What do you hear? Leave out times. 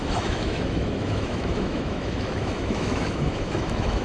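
Wind buffeting the microphone over a steady wash of harbour water.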